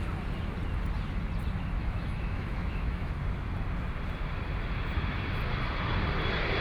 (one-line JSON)
{"title": "Xinsheng Park - Taipei EXPO Park - walking in the Park", "date": "2014-02-15 14:38:00", "description": "walking in the Park, Birds singing, Aircraft flying through, Traffic Sound, Binaural recordings, Zoom H4n+ Soundman OKM II", "latitude": "25.07", "longitude": "121.53", "timezone": "Asia/Taipei"}